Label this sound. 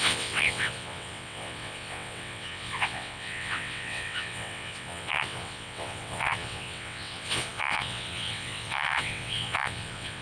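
animal calls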